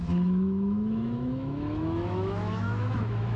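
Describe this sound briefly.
Car engines pulling away.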